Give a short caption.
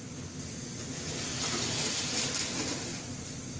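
Marx toy electric locomotive and New York Central tender running around a toy train track, the motor whirring and the wheels clattering on the rails.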